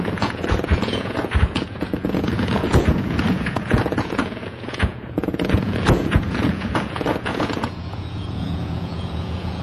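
Scattered, irregular gunshots, some overlapping, for about eight seconds. Then the shots stop and a steady low hum is left.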